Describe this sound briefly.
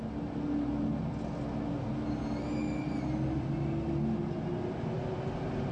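Tractor engine running steadily under load while pulling a power harrow and seed drill, heard from the back of the cab.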